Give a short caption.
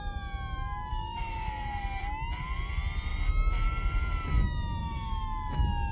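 Ambulance siren wailing, its pitch rising and falling slowly over a low rumble.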